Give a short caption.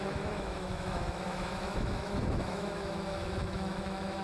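Quadcopter's electric motors and propellers whining steadily, picked up by the camera on board, over a low rumble of wind on the microphone.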